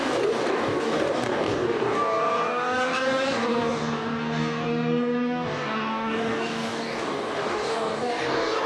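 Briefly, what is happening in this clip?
Formula One car engine accelerating hard at high revs, its pitch climbing and dropping back at each upshift several times.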